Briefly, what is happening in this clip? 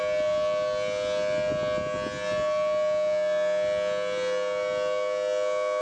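Federal Signal Thunderbolt 1000T rotating warning siren sounding a steady dual-tone wail at full speed, its pitch holding level.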